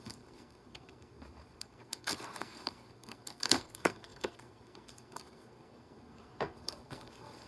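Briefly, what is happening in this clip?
Cardboard shipping box being opened by hand: tape and cardboard tearing and rustling, broken by scattered sharp snaps and scrapes.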